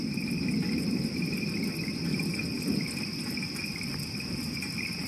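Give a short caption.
Ambient soundtrack: a steady high-pitched whine and a fainter lower tone over a low, rough noise.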